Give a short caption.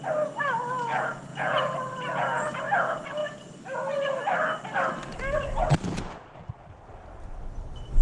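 A pack of beagles baying on a rabbit's trail.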